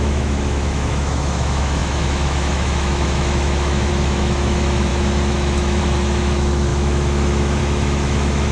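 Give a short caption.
Single-engine light airplane's engine and propeller droning steadily, heard inside the cabin.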